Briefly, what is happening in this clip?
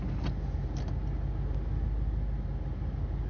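Steady low rumble of a car's engine and cabin, heard from inside the vehicle, with a few short clicks here and there.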